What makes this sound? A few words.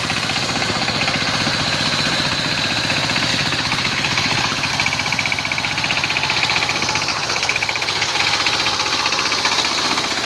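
power tiller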